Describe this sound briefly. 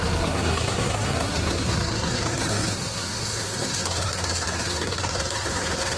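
Sonalika DI 50 RX tractor's diesel engine running steadily under load while pulling a loaded trolley.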